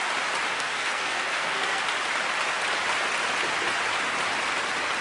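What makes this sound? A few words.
audience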